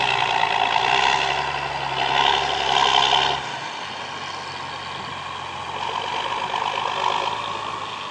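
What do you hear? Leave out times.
A vehicle heard from inside as it moves off.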